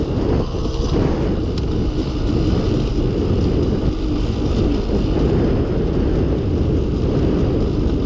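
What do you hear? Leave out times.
A 2016 KTM 200 XC-W's single-cylinder two-stroke engine running steadily at low speed as the dirt bike rides along a dirt trail, heard from the rider's position.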